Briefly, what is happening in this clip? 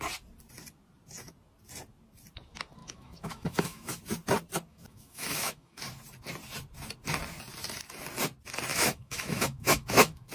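Metal palette knife and flat brush scraping and spreading gritty salt-and-sand acrylic paste over a palette and a canvas. The strokes are irregular and rasping, one after another.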